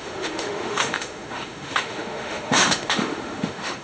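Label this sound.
footsteps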